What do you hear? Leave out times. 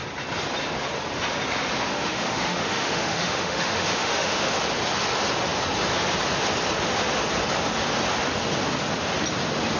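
A freight train of empty steel bulkhead flatcars rolls past close by, its wheels clattering steadily over the rails.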